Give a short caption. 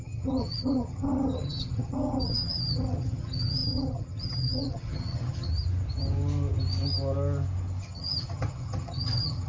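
Baby pigeon begging while being hand-fed.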